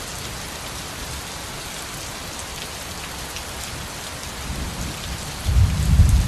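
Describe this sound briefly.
Steady rain with thunder.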